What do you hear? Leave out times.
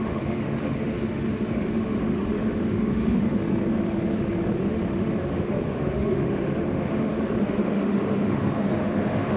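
Automatic napkin tissue production line running: a steady mechanical din of rollers, belts and motors with a constant hum, broken by a few sharp clicks.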